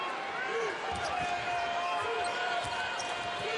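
Live game sound of men's college basketball in a large arena: a steady crowd hum with sneakers squeaking on the hardwood and the ball bouncing, and a long steady tone through the middle.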